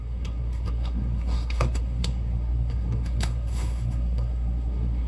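Scattered small clicks and taps of plastic and metal parts as an SXK SupBox Pro box mod is handled and its parts fitted, with a short brushing scrape about three and a half seconds in, over a steady low hum.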